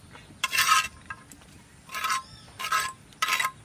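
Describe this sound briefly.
Spatula scraping fried fish-head pieces off a clay plate into a pot of dal: about five short scrapes.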